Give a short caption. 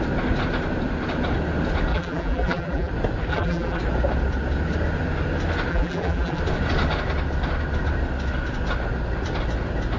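Land Rover Defender 90's Td5 five-cylinder turbodiesel running at low speed over a rough, stony track: a steady engine drone with a constant whine above it and a stream of rattles and knocks from the body and the stones under the tyres.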